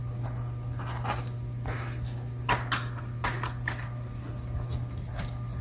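Small screwdriver turning tiny screws out of a Lenovo IdeaPad 100's plastic chassis: scattered light clicks and scrapes, over a steady low hum.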